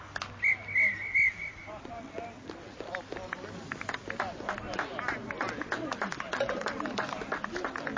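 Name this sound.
referee whistle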